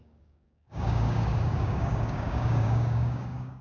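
Street traffic noise: vehicles running on a city road, a steady low rumble with road hiss. It starts about a second in and is cut off just before the end.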